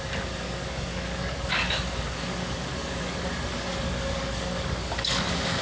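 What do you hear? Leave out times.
Diesel engines of Case and Komatsu tracked demolition excavators running steadily, with a constant whine above the engine drone.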